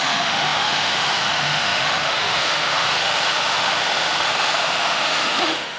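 Case IH Super Stock pulling tractor's engine running flat out under load as it drags the sled, loud and steady. Near the end a sharp click comes and the sound drops away quickly as the pull ends.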